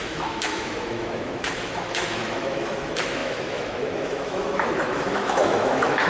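Table tennis rally: the ball clicking sharply off the paddles and the table, a single knock every half second to a second.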